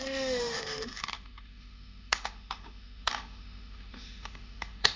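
Mini Beyblade spinning top in a plastic toy stadium: a loud whirring scrape with a falling pitch for about the first second, then a few sharp plastic clicks as the top is handled and fitted back into its launcher.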